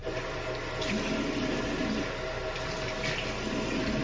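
Water running steadily from a tap into a sink, turned on just after the start.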